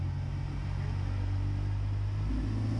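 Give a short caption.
2019 Ford Mustang EcoBoost's turbocharged 2.3-litre four-cylinder, fitted with a Turbonetics NX2 turbo, running on a chassis dyno.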